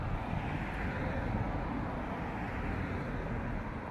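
Road traffic on a town street: the steady rumble of cars driving past, engine and tyre noise with no single sharp event.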